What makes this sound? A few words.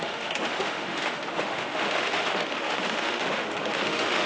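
rain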